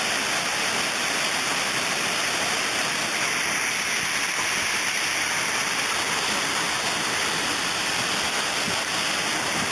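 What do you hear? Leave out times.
Waterfall pouring over a river ledge into churning whitewater: a steady, unbroken rush of falling water.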